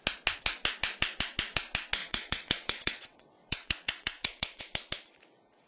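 Bump hammer tapping rapidly on a bump key in a pin-tumbler lock, sharp metallic taps about eight a second, in two runs split by a short pause about three seconds in. This is lock bumping under turning pressure, knocking the pins so the cylinder turns and the lock opens.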